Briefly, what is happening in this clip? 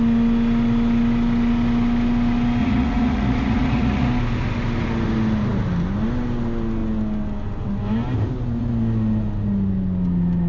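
Small car engine heard from inside the cabin under hard acceleration on a track.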